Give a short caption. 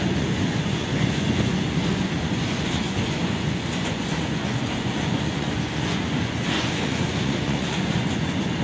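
BTPN petroleum tank wagons of a long goods train rolling past on the rails.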